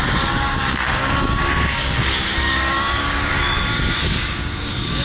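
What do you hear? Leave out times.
Engine of a radio-controlled model aircraft flying overhead, its whine rising and falling in pitch as it passes and changes throttle, over a steady low hum.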